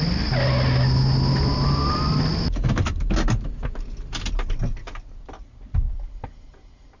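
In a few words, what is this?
keys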